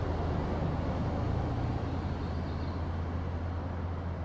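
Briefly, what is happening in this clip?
Motor vehicle traffic: a low engine and road rumble that slowly fades away as the vehicle moves off.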